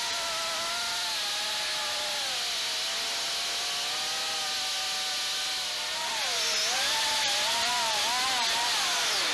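Brushless motors and propellers of a 3-inch Diatone Rabbit GT R349 FPV quadcopter whining in flight, picked up by its onboard camera. The pitch holds fairly steady for about six seconds, then swoops down and up several times and gets louder as the throttle changes.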